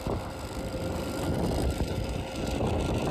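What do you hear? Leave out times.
A 12-volt Yamaha ride-on toy ATV driving over pavement: its hard plastic wheels rumble and rattle on the asphalt under a faint steady whine.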